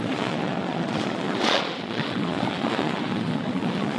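Wind buffeting the microphone and sea water rushing past the hull of a sailboat under way, with a steady low hum underneath from its auxiliary engine running. The rush surges briefly louder about one and a half seconds in.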